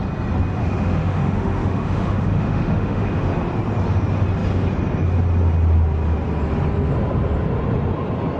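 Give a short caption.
Street traffic with trams passing close.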